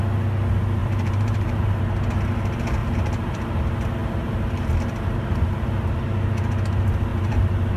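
A worn wheel bearing humming inside a car's cabin at highway speed: a steady low drone with a slight wobble over the tyre and road noise.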